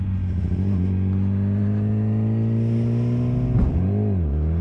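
Sport motorcycle engine accelerating, its pitch climbing slowly and steadily. About four seconds in there is a sharp knock, the loudest moment, as the pitch dips briefly and recovers.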